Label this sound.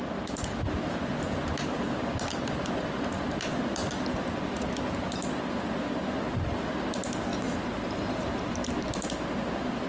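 computer keyboard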